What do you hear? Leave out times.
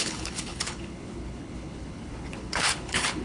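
Pleated paper liners rustling and crinkling as they are pressed down into stainless steel oval cake rings.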